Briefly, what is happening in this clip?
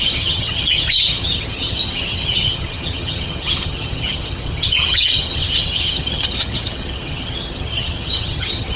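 Woodland ambience: a steady, faint high-pitched chorus of animal calls.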